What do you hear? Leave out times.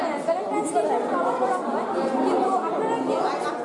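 Several voices talking over one another: continuous chatter with no pause.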